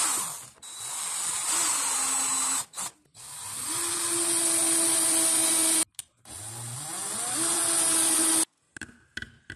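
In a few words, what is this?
drill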